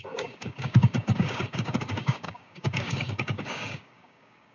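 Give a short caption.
Computer keyboard typing.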